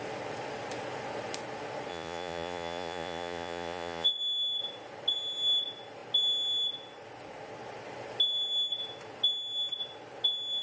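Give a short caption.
Smoke alarm going off, sounding short high beeps in groups of three with a pause between each group, set off by smoke from peppers charring over open gas flames.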